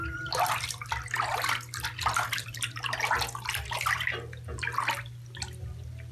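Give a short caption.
Bath water in a tub splashing and sloshing in irregular bursts as a gloved hand washes a wet Chinchilla Himalayan kitten.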